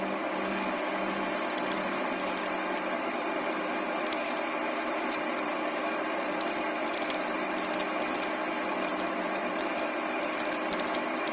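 A 3x3 Rubik's cube being turned quickly, its plastic layers giving scattered light clicks over a steady hum with several fixed tones.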